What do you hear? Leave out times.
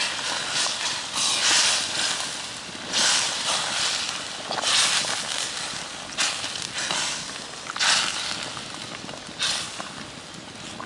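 Tom yum chicken soup boiling hard in a steel wok over a wood fire: a steady bubbling hiss with frequent louder surges.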